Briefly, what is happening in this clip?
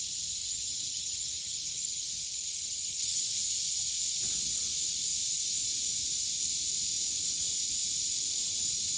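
Steady chorus of insects such as crickets, a continuous high-pitched shrill drone.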